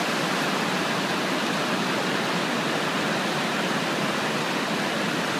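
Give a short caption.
Steady, even rushing of water, holding one level throughout with no rise or fall.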